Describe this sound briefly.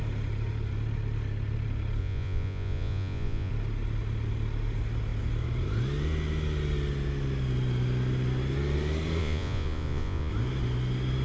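Kawasaki Z900's inline-four engine running while the motorcycle is ridden at low speed.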